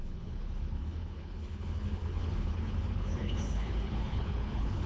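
Scania OmniCity bus's diesel engine and drivetrain running, heard from inside the passenger saloon as the bus moves along: a steady low rumble with road noise. A brief high squeak comes about three seconds in.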